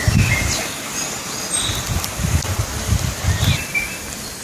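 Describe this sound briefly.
Songbirds singing and calling in spring woodland: many short chirps and warbled phrases from several birds throughout.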